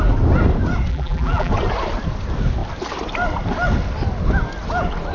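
Wind buffeting the microphone, loudest in the first couple of seconds, with birds calling in short repeated chirps, a few each second, throughout.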